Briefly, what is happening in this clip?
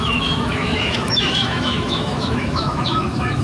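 Small birds chirping and chickens clucking now and then over a steady low hum. A cat gnawing a cooked chicken bone adds a few faint crunches and clicks.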